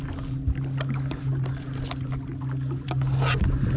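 Boat motor running steadily with a low, even hum while the boat trolls, with a few light clicks and knocks over it.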